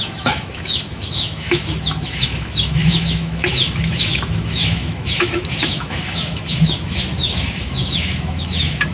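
Chicks or chickens peeping throughout, many short falling peeps about two or three a second. A few light clinks of a metal ladle against a metal wok being stirred cut in, one of them louder a little past three and a half seconds in.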